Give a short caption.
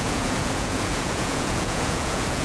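Steady, even rushing noise with no single sounds standing out.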